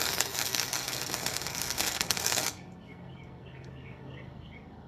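Flux-core wire-feed welder (Flux 125) arc sizzling with sharp crackles as a bead is run, cutting off abruptly about two and a half seconds in. Afterwards a small bird chirps repeatedly.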